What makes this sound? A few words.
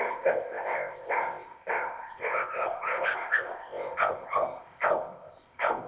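dog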